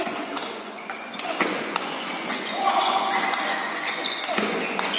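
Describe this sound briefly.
Table tennis rallies: the ball clicking back and forth between rackets and table in quick runs of sharp ticks, echoing in a large hall.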